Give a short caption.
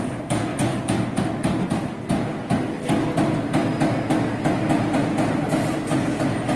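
Servo-driven CNC turret punch press punching sheet metal.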